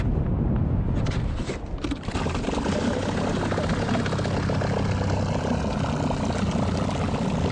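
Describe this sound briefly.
Bow-mounted Minn Kota electric trolling motor running steadily and moving the boat through the water.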